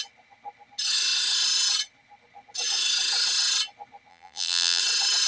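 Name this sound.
knife sharpening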